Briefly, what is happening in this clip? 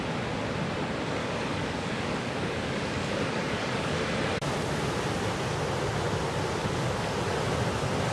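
Ocean surf breaking and washing over rocks.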